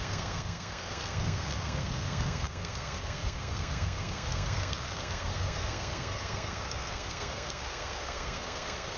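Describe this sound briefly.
Steady rain falling on a wet street, an even hiss throughout.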